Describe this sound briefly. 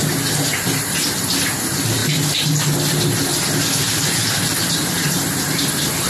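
Kitchen tap running steadily into a stainless steel sink, the stream splashing over hands being rinsed under it, with a few sharp clicks along the way.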